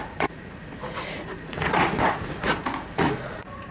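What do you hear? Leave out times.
Sharp knocks and clicks from handling a bullhead catfish and a plastic clamp on a cutting board, in two irregular clusters of a few strokes each.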